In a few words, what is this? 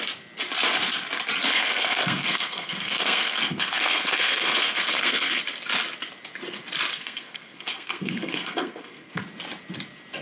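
plastic bag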